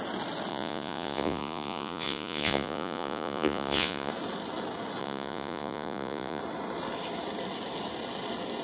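Handheld gas torch burning with a steady hiss while it heats a copper battery-cable lug to flow solder. A few light metallic clicks and taps come in the first half.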